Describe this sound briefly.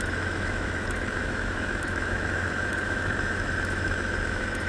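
Underwater sound of a boat's engine running steadily, a constant drone whose pitch drifts slowly.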